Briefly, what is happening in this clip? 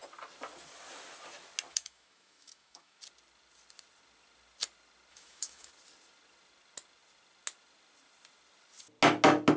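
Wooden drill handle and threaded steel bolt handled with gloved hands on a wooden workbench: scattered clicks and knocks as the parts are set down, picked up and fitted together.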